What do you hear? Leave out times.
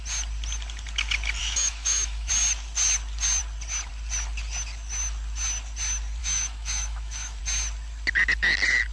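Swiftlet colony roosting call, a swiftlet-house lure sound: dense twittering chirps from many swiftlets mixed with rapid clicking.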